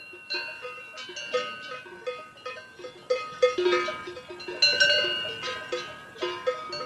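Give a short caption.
Several cowbells on grazing cattle clanking irregularly at different pitches, each strike ringing on, the sound growing steadily louder.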